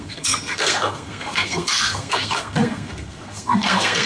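Scattered short rustles and light knocks of papers and small objects being handled at classroom desks, coming at irregular intervals.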